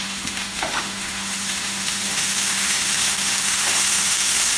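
Sliced onions and green chillies sizzling in hot mustard oil in a frying pan, stirred with a wooden spoon, with a few spoon scrapes about a second in. The sizzle grows louder partway through.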